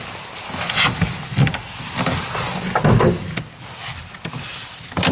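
Someone shifting about inside a pickup's camper shell: clothing rustling, with several knocks and bumps, a heavier thump about two and a half seconds in and a sharp knock near the end.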